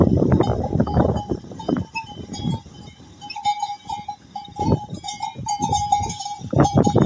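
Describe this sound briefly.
Bullock-driven Persian wheel turning: a steady high squeak from the turning iron gearing.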